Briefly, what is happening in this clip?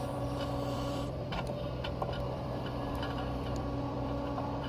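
Caterpillar 304E mini excavator's diesel engine running steadily under load while the hydraulics work the bucket through the dirt.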